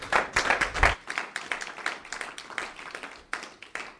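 A congregation applauding. The clapping is dense for the first second, then thins out and dies away near the end.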